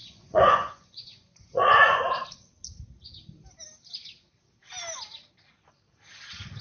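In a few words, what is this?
animal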